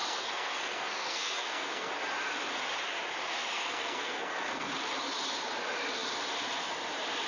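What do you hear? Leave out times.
Great Western Railway Intercity Express Train passing close by at speed: its engines and wheels make a steady loud noise.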